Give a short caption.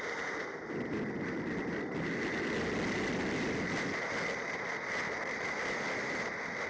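Rough surf breaking and washing over a rocky shore, with wind rushing on the microphone.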